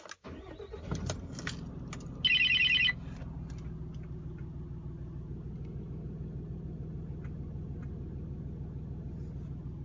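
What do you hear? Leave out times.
A 2016 Ram 2500's 6.7 L Cummins inline-six turbodiesel, straight-piped with a 4-inch turbo-back exhaust and its DPF and EGR deleted, starts and settles into a steady, loud idle.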